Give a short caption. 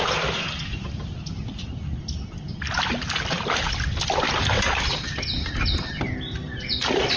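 Water trickling and sloshing against a kayak, with irregular splashes and knocks, and a few bird chirps.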